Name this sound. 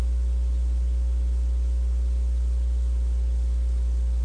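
electrical hum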